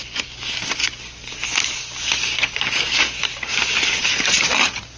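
White paper wrapping of a trading card pack being torn open and unfolded by hand: irregular crinkling and rustling, with a sharper rip about one and a half seconds in and a flurry of rustles between three and a half and four and a half seconds in.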